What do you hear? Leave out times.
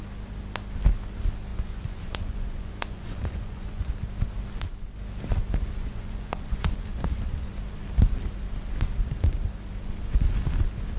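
Bubble wrap popped by hand, one bubble at a time.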